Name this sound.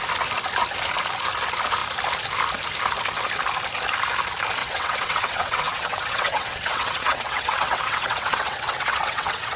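water gushing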